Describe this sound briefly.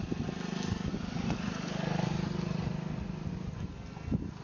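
A motor vehicle passing.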